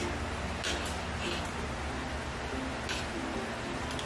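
Spoons and forks clicking against plates while eating, as a few sharp clicks. The loudest comes about a second in and another about three seconds in, over a low room hum.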